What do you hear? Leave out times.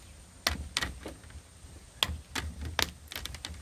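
Sharp, irregular plastic clicks and snaps as the snap-in screen bezel of a Dell Inspiron 15 7567 is pried off the lid by hand and its retaining tabs pop free. Dull knocks and thumps come in between from the laptop being handled on the table.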